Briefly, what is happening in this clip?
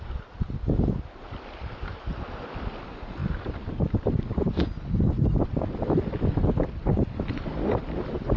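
Wind buffeting the microphone in uneven gusts over the rush of sea water past the hull of a small sailing yacht under sail in open water.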